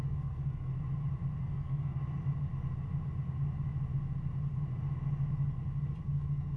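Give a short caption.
Stadler GTW diesel-electric multiple unit running along the line: a steady low drone from the engine mixed with the rumble of the wheels on the rails.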